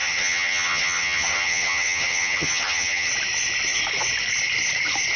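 Steady chorus of wetland insects and frogs: a constant high trill with a higher pulsing buzz that repeats several times a second, and scattered faint ticks.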